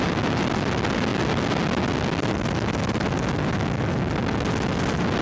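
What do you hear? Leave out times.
Steady engine and rotor noise of a helicopter in flight, heard from inside the cabin.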